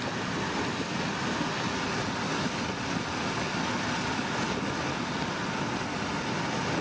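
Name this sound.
vehicle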